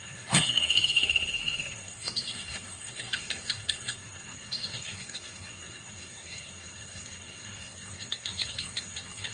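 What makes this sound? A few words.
insects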